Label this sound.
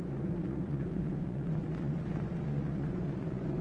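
vehicle engines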